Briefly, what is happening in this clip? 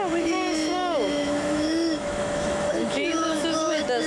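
Carnival kiddie ride machinery running with a steady hum, with the voices of people around mixed in.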